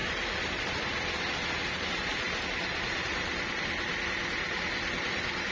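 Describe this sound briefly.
Band sawmill running steadily without cutting, its drive and blade giving a constant hum with a high whine. A few short knocks come as the teak log is shifted onto the carriage.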